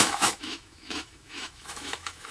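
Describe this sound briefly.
A person biting into and chewing a crisp fried potato snack (Jalapeño Grills).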